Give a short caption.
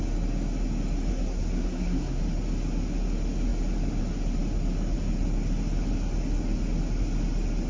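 Car driving along at a steady pace: a constant low rumble of engine and tyres on the road.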